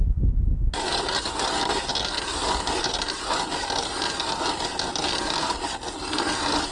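Mora hand ice auger's spiral blades cutting down through lake ice, starting about half a second in: a steady gritty scraping and crunching as the ice is shaved, with no motor note.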